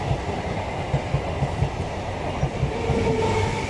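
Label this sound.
train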